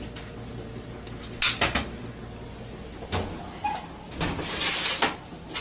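Oven door opened with a sharp double clunk about one and a half seconds in, then a metal baking sheet slid onto the oven rack with several scrapes and knocks.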